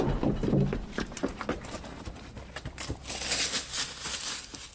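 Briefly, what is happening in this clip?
Footsteps on a dirt and gravel forest trail.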